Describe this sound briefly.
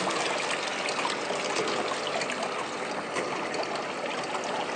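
Water trickling and splashing steadily down a miniature model waterfall, with scattered small clicks.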